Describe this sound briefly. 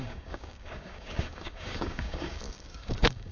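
Packaging being handled: a run of irregular rustles and small knocks.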